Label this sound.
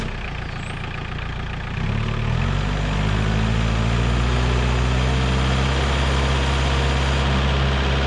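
tractor engine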